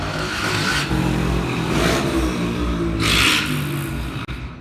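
A motor vehicle engine running, with several short rushing noises, the loudest about three and a half seconds in.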